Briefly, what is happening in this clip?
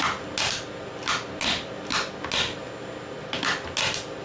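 Cowboy boot heels stamping on a small black plastic gadget on a hard floor: a series of sharp cracks and clacks, about twenty of them at irregular intervals, some in quick pairs.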